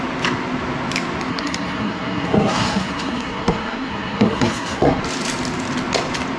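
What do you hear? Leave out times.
Small drone parts and tools being handled on a workbench: an irregular scatter of sharp clicks and light knocks of plastic and metal.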